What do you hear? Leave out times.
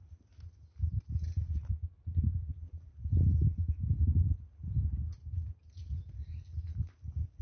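Wind buffeting the microphone in irregular gusts of low rumble.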